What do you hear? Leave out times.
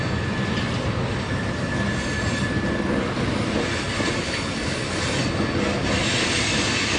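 Union Pacific freight train of tank cars rolling through a curve.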